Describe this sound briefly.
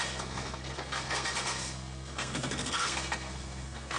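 Mini excavator's hydraulic breaker hammering concrete in repeated bursts of blows, over the steady running of the excavator's diesel engine. The hammering thins out in the last part, leaving mostly the engine.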